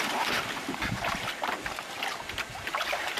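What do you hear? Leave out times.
Gear being unloaded from aluminium canoes: heavy canvas packs rustling and bumping.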